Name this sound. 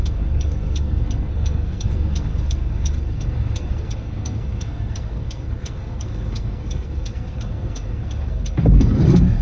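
car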